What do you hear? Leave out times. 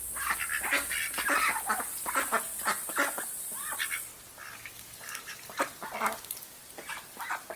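Indian Runner ducks quacking as they feed.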